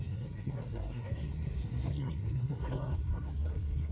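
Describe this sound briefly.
A flock of chickens clucks and squabbles as they crowd in at feeding time.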